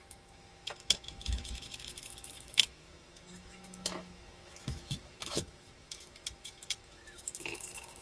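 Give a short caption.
Light clicks, taps and short scraping passages of an ASUS RX 5700 XT graphics card and a small screwdriver being handled on a desk mat during a tear-down.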